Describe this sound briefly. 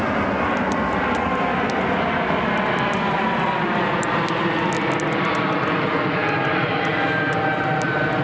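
Airplane flying overhead: a steady engine hum whose pitch lines glide slowly, over scattered sharp crackles from the wood campfire.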